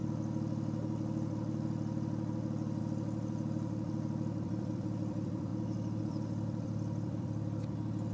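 Porsche 997 Turbo's twin-turbo flat-six with a Cargraphic aftermarket exhaust, idling steadily with a deep, even note. A few sharp clicks come near the end as the camera is handled.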